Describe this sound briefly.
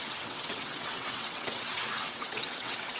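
Potato curry (aloo dum) gravy sizzling and bubbling steadily in a nonstick pan, stirred with a wooden spatula.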